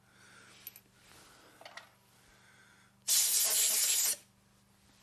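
Compressed-air blow gun fired in one hiss of about a second, blowing chips out of a freshly tapped hole in a nut held in a lathe chuck. A few faint clicks come before it, over a steady low hum.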